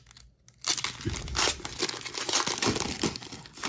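Foil wrapper of a 2021 Panini Classics football card pack being torn open and crinkled by hand, a burst of crackling that starts about half a second in and keeps going.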